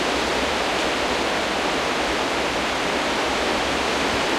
wind forest through trees around mic in waves cool movement
recorded with Sony PCM-D50, Tascam DAP1 DAT with AT835 stereo mic, or Zoom H2
around, cool, forest, mic, movement, through, trees, waves, wind